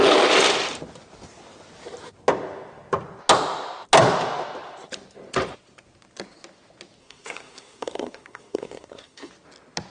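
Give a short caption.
Tesla Model Y trim being taken off by hand: a long series of sharp clicks, snaps and knocks as a screwdriver backs out licence-plate screws and a plastic pry tool pops trim clips loose, with short scraping sounds between them.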